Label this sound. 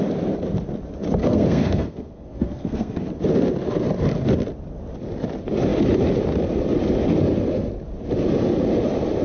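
sled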